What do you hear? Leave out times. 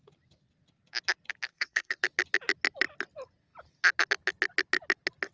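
Francolin (teetar) calling.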